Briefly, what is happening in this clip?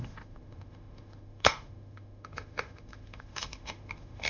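Small clicks, taps and scrapes of an iPhone 6 logic board being prised out of its aluminium housing with a plastic pry tool.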